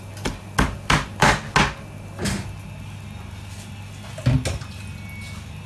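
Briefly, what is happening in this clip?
Meat cleaver chopping through cooked chicken on a plastic cutting board.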